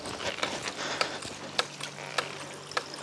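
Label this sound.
ram pump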